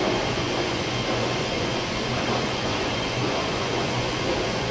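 Steady low rumble and hum of an enclosed metro platform, with no single event standing out.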